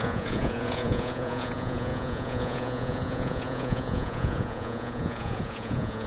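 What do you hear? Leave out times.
A motor vehicle's engine running steadily.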